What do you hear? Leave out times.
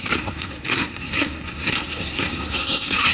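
Teeth biting and crunching a slab of hard clear ice.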